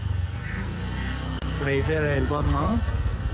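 Honda motor scooter's small engine running as it rides up close, a steady low rumble that gets louder about halfway through, with a voice calling out over it.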